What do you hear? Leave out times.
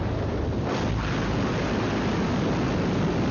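Loud wind rushing through the open door of a small high-wing propeller plane at jump altitude, buffeting the microphone, over the steady drone of the plane's engine. The rush eases briefly a few times.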